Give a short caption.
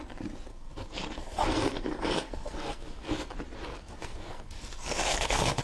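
Soft, powdery ice being bitten and chewed: a dense run of irregular crunches and scraping crackles, with louder bites now and then.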